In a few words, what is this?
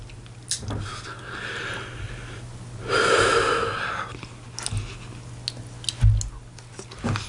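burp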